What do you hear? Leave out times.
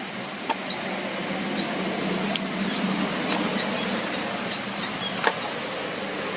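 Steady outdoor background noise with a low hum, with a few faint, short clicks scattered through it.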